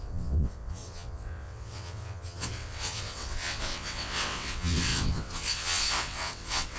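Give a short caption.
Climbing hardware clinking and scraping against rock while a climber moves, with clothing rustle and many small clicks.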